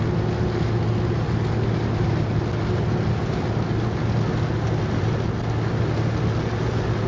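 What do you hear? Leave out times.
Claas Mega 360 combine harvester running steadily as it harvests sunflowers through its Oros sunflower header.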